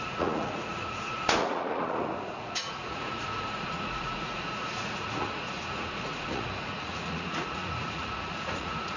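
Gunshots at an indoor shooting range, echoing off the walls: one loud shot about one and a half seconds in, fainter shots just before and after it, and a few scattered weaker cracks later, over steady background noise.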